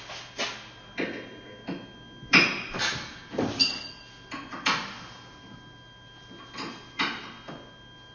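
Sharp metallic clinks and knocks of hand tools on the car's front steering parts as the toe is adjusted during a wheel alignment. They come irregularly, the loudest about two and a half, three and a half and four and a half seconds in, some with a brief metallic ring.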